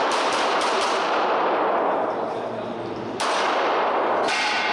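Semi-automatic service pistol firing a stage course in an indoor range. A quick string of shots comes in the first second; after a pause of about two seconds, more shots follow from about three and a half seconds in. Each shot carries a long echo off the hall.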